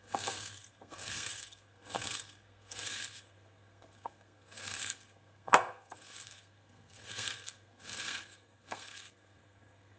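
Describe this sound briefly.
Shredded raw white cabbage being rubbed and squeezed with salt by hand in a bowl.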